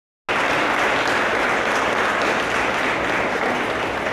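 Audience applauding, cutting in abruptly about half a second in and easing slightly toward the end.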